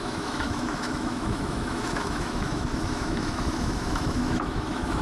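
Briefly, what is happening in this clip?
Mountain bike rolling along a trail, its tyres running over leaf litter and pavement, while wind buffets the camera's microphone.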